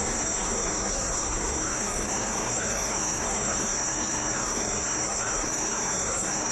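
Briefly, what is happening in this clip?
Steady, high-pitched insect chorus over a constant hiss.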